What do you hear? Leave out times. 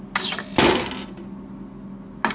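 Brass rifle cartridge cases clinking and clattering as the induction annealer cycles from annealing to loading: a short rattle.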